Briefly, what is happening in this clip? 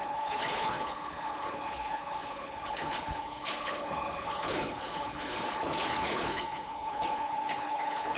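Hay crane's grab working through compressed alfalfa bales: a steady mechanical whine from the crane's drive.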